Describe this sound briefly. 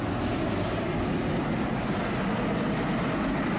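Jet airliner engines: a Boeing 737 landing, its engine noise swelling as it comes over the runway and rolls out.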